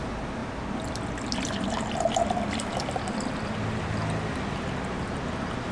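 Water poured from a large plastic bottle into a glass drinking glass, a steady trickling stream with a few light ticks about a second or two in.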